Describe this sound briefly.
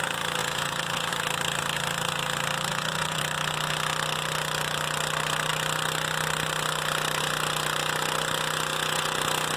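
International Harvester Cub Cadet garden tractor's engine running at a steady, even speed while pulling a weight sled.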